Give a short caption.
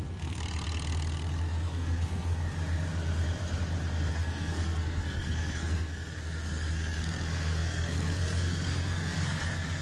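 Vintage farm tractor engines running steadily as the tractors drive past one after another, a continuous low hum.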